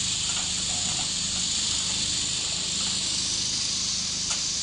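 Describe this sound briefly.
Steady high-pitched hiss with a low hum beneath it and a few faint clicks.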